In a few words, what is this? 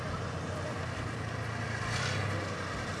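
vehicle engine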